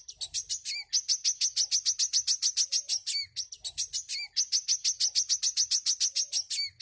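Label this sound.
songbird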